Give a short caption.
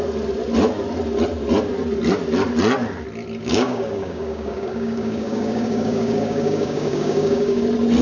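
Honda CB400Four's air-cooled inline-four engine running through a Yoshimura four-into-one collector with the silencer insert removed, so it is effectively straight-piped. It idles steadily.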